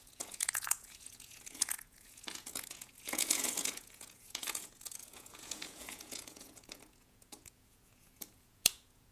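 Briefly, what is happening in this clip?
Dry soap crunched and crumbled between the fingers.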